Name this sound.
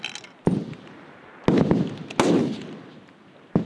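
rifle shots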